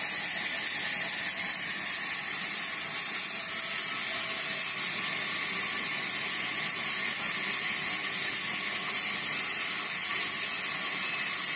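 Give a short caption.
Large vertical band saw running steadily while a wooden plank is fed through it and ripped: a loud, even hiss of the blade cutting through the wood over the hum of the machine.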